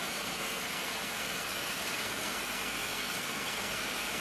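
Fire engine's diesel engine running steadily, driving its pump to feed the connected hoses.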